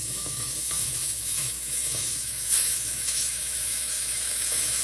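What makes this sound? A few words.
frying butter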